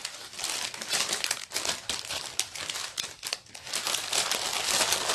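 Plastic packaging of diamond painting kits crinkling and rustling as it is handled by hand, an irregular crackle of many small ticks.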